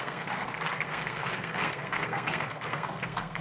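Congregation applauding, a steady patter of many hands clapping that eases slightly near the end.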